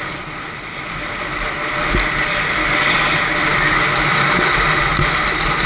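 Mountain bike rolling fast over a dirt singletrack: steady tyre-on-dirt and wind rush on the bike-mounted action camera, with a few thumps as the bike hits bumps, the loudest about five seconds in.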